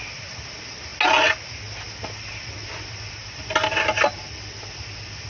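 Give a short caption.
Metal spoon, plate and frying pan knocking together.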